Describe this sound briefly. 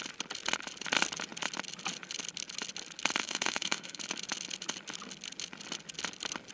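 Mountain bike ridden over a bumpy dirt trail: continuous rattling and clattering over the rough ground, with tyre and wind noise.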